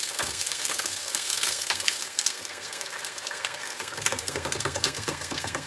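Hot oil sizzling and crackling steadily: celeriac fries in their first, moderate-temperature bath in a small electric deep fryer, with a piece of hen confit frying in a pan beside it.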